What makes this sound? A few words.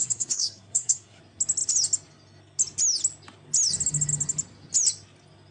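bird chicks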